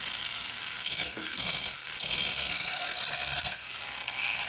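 Small Makita 7.2 V cordless tool's motor run in short trigger pulses: two brief bursts about a second in, then a longer run of about a second and a half that cuts off near the end.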